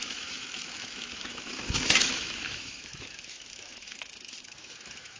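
Norco Range mountain bike rolling down a dirt trail: tyre noise on dirt with bike rattle and wind on the camera mic. There is one louder jolt with a burst of rattle about two seconds in, and the sound gets quieter near the end.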